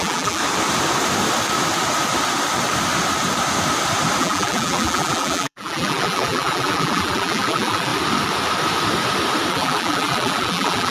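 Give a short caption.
Muddy flash-flood river rushing past in a heavy, steady wash of water noise.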